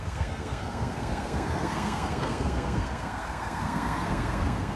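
Wind rumbling on the microphone over the noise of road traffic, with a vehicle's tyre noise swelling about two seconds in.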